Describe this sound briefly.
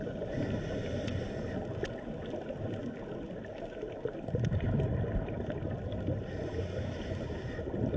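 Scuba diver's regulator breathing heard underwater.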